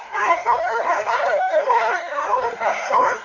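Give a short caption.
A pack of hunting dogs barking and yelping in rapid, overlapping calls as they hold a wild boar at bay.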